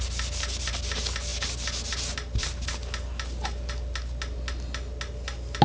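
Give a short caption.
A folded cloth rubbing an oil finish into the flat face of a sanded wood veneer panel: a soft, steady, dry-sounding rubbing with a light hum underneath.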